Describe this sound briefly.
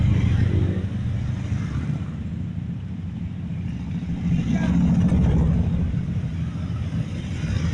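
A column of cruiser and touring motorcycles riding past one after another, each engine's sound swelling as the bike comes close and fading as it goes by.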